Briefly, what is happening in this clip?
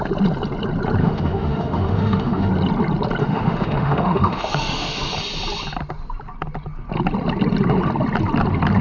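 Scuba diver breathing underwater through a regulator.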